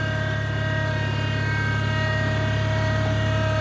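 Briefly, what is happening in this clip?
Terramite T5C loader-backhoe engine running steadily, with a steady high whine from the machine over the engine hum.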